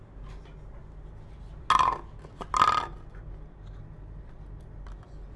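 Plastic toy doctor-kit pieces being handled and set down on a table: two short, loud bursts of scraping and crackling plastic about a second apart, with a few faint clicks around them.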